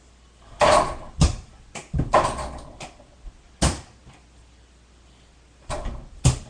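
A run of sharp knocks and thumps at irregular intervals, some trailed by a brief rustling scuff. They start about a second in, pause in the middle, and come back near the end.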